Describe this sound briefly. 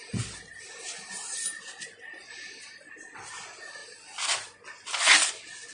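Paper and tissue being handled on a workbench.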